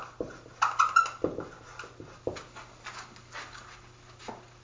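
Marker pen writing on a whiteboard: a quick run of short taps and squeaks over the first two or three seconds, then one faint knock near the end, over a steady low hum.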